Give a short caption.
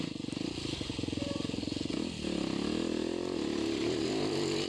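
TM EN 300 Fi enduro motorcycle being ridden hard on a dirt trail, its engine revving up and dropping back repeatedly as the throttle is opened and closed.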